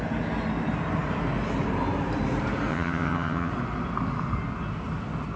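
Steady noise of a distant engine, swelling to a peak about three seconds in and then easing off, as it passes.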